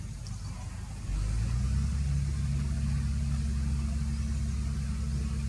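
A motor engine running with a low, steady hum that gets louder and fuller about a second in, like an idling engine picking up.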